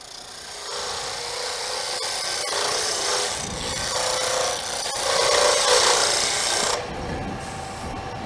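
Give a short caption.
A turning tool cutting into a spinning hardwood duck-call blank on a wood lathe, likely a small lanyard groove. It makes a high scraping hiss in passes, easing off briefly between cuts.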